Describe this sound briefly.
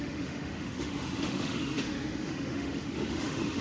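Double-stack intermodal well cars rolling past: a steady rumble and rattle of steel wheels on the rails, with irregular clicks as the wheels cross the track joints.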